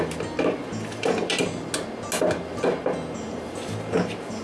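Scattered light metallic clicks and clinks of hand tools (pliers and a wrench) working the locking nuts on a power steering cylinder's rod end, about a dozen separate taps with short gaps between them.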